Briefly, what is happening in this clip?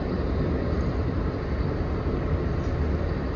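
Passenger train running at speed, heard from inside the coach: a steady rumble of wheels on rail.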